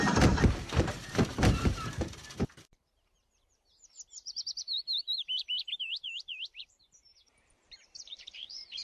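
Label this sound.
bird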